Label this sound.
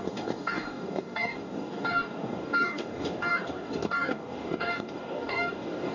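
crossing bell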